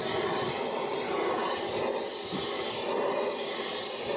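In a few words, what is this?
gas torch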